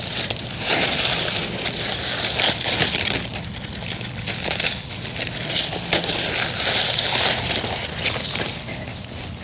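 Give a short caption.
Gloved hands packing dry soil around a transplanted hydrangea's root ball: irregular soft rustling and crinkling, with leaves brushing against the hands and arms.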